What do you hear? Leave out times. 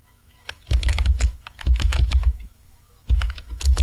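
Typing on a computer keyboard.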